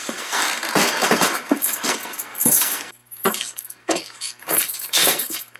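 Light rattling and rustling of handled things and clothing, then about four footsteps on a hard floor, roughly two a second, before it goes quiet.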